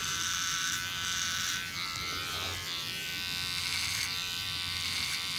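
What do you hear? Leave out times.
Electric barber clippers running with a steady buzz, the tone shifting a little as they work.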